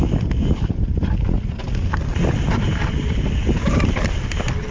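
Wind buffeting the microphone over the rumble and rattle of a mountain bike rolling down rocky singletrack, with scattered clicks and knocks from the tyres and frame over stones.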